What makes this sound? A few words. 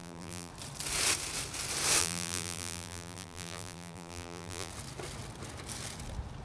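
plastic bag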